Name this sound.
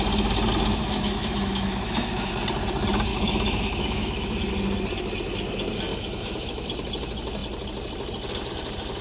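tractor engine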